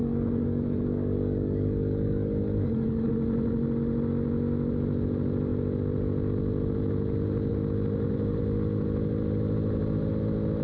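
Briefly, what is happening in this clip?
Honda CRF1000L Africa Twin's parallel-twin engine accelerating hard from a standstill. It revs up through the gears.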